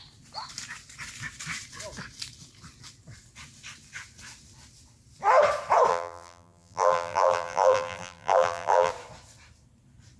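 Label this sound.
dog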